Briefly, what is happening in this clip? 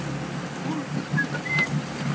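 A boat's engine running with a steady low hum, over a wash of wind and water.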